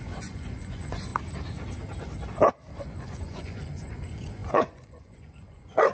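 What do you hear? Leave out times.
A young dog barking at a crab it has found.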